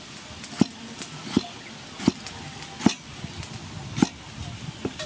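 A cleaver chopping tomato on a thick wooden chopping board: about seven knocks of the blade striking the board, a little under a second apart.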